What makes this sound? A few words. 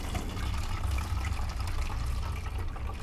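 pouring water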